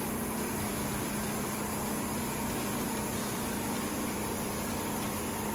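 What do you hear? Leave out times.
Diesel harvest machinery running steadily under load: a loud, even drone with a strong steady hum.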